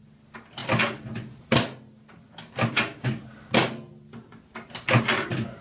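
Magic Chef microwave's door latch, door-release button and interlock switches clicking and clacking as the door is popped open and shut, a series of sharp clicks a second or so apart. It is a test that the newly replaced door interlock switch no longer shorts the line when the door opens.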